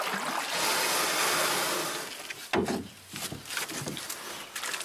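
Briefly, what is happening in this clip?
Water sloshing and lapping around a small rowed boat, with a few sharp knocks.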